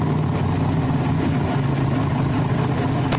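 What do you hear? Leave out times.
A C2 Corvette Sting Ray's V8 engine idling steadily.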